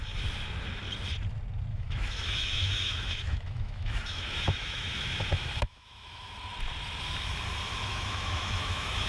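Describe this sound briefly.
Wind rushing and buffeting over a GoPro's microphone during a skydive, a steady low rumble with gusty swells.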